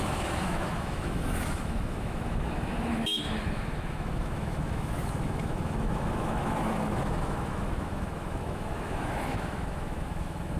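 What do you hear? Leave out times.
Motorcycle riding at road speed: steady engine rumble with wind and road noise, and other vehicles swelling past now and then.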